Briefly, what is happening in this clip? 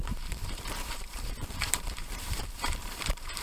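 A bicycle rolling fast over a loose gravel track, picked up by a camera riding on the bike: a constant rattle of small knocks from the stones, over a low rumble of wind on the microphone.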